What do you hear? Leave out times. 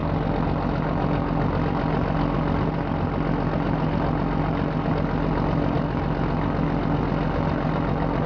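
A boat's diesel engine running steadily: a low, even hum that stays at one pitch, with no rise or fall as the cargo ship passes close by.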